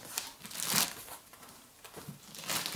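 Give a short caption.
Packing tape being peeled and torn off a cardboard shipping box.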